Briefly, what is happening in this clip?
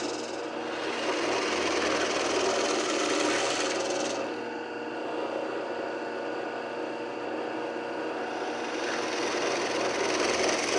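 Drill press running with a 3/8-inch plug cutter boring into walnut stock: a steady motor hum under a grinding cutting noise that swells and eases with each plunge as plugs are cut one after another.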